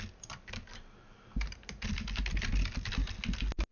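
Typing on a computer keyboard: a quick, uneven run of key clicks, with heavier low thuds on the desk in the second half.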